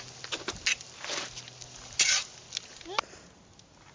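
A metal fork stirring and scraping chili in a cast iron Dutch oven: a few separate scrapes, the strongest about two seconds in.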